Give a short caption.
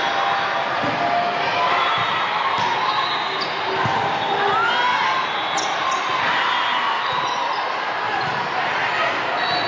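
Busy indoor volleyball hall: volleyballs being hit and bouncing on the floor again and again, short sneaker squeaks, and a steady babble of many voices, all echoing in a large hall.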